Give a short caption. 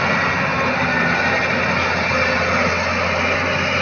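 Hyundai 215L crawler excavator's diesel engine running steadily under working load as the machine digs and swings its bucket to load a tipper truck.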